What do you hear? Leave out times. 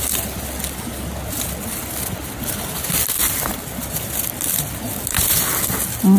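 Fern fronds and undergrowth rustling and crackling in irregular bursts as plants are pushed aside and picked.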